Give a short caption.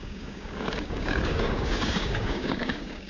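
Mountain bike rolling fast down a dirt trail strewn with leaves: tyre noise on dirt and leaves with wind buffeting the microphone, swelling and easing as the bike speeds up and slows through the turns, with occasional clicks and rattles from the bike.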